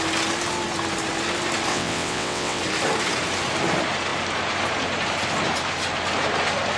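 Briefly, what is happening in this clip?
Plasser & Theurer BDS 2000 E³ ballast machine working on the track.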